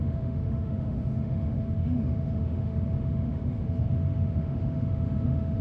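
John Deere X9 combine running, heard from inside its cab: a steady low drone with a thin steady whine above it.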